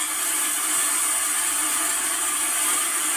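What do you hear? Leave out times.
Steady, loud mechanical whirring and rattling from the model railway layout's sound ambiance for its farm scene.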